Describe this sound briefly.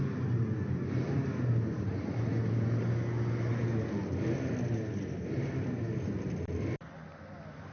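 Small kart engine running loudly and steadily in the pit area.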